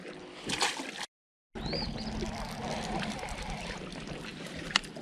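Water lapping and trickling against a boat hull, broken by half a second of dead silence about a second in. A single sharp click comes near the end.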